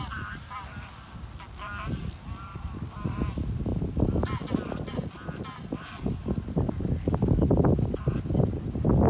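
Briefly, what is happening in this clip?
A flock of greylag geese honking.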